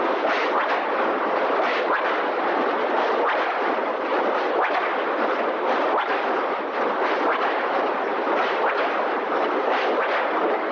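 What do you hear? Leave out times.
Press-shop machinery handling sheet steel.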